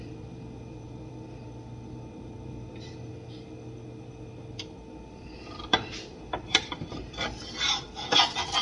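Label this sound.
spatula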